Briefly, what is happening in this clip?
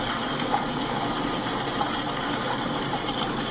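Wastewater pouring steadily from nearly full 6-inch and 3-inch discharge pipes into a drain: an even, unbroken rush of water.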